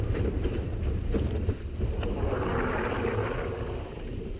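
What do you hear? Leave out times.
Big Thunder Mountain Railroad mine-train roller coaster running along its track.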